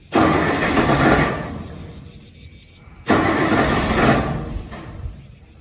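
Old farm truck engine being cranked to start, twice: each try comes in suddenly, runs about a second and fades away without the engine keeping running.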